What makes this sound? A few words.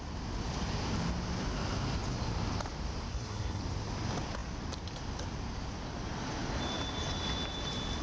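traffic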